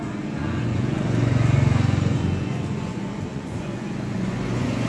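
A motor vehicle engine running, growing louder to a peak about two seconds in and then fading, as it passes by.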